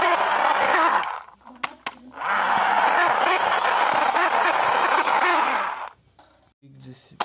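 Plastic toy excavator pushed by hand over rough concrete, its plastic tracks and wheels grinding and rattling in two long runs with a short break about one and a half seconds in.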